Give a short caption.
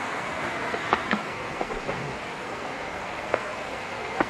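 Steady rush of the Palaruvi waterfall's falling water, with a few short sharp clicks.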